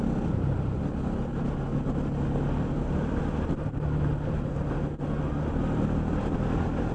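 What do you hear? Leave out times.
Bajaj Pulsar NS200 motorcycle's single-cylinder engine running under way.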